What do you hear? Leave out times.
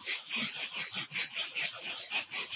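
Insects chirping in a high-pitched, fast and even pulsing rhythm that carries on without a break.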